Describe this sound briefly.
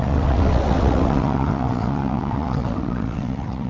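Wind rumbling on the microphone of a hand-held camera during a walk outdoors.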